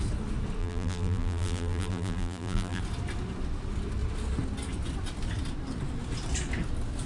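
Scania OmniLink city bus under way, heard from inside: a steady low diesel rumble with a drone that rises and falls, and frequent light rattles and clicks.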